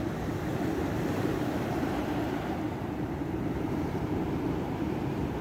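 Ocean surf breaking and washing up the beach: a steady rushing noise with a deep rumble, unbroken throughout.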